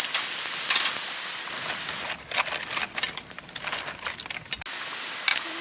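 Beef sizzling and crackling on a camp grill, a steady hiss dotted with small pops. For a couple of seconds around the middle it drops abruptly to a quieter stretch before the sizzle returns.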